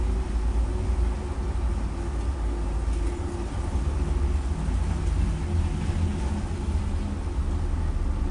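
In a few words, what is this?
background noise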